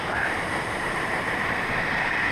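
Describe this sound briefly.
Steady rushing of the waterfall and creek below.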